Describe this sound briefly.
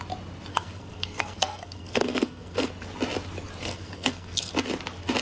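A person biting and chewing hard clear ice cubes.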